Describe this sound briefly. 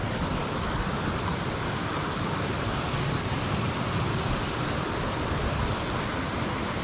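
Creek water rushing over and between boulders in a small cascade: a steady, even rush that holds the same level throughout.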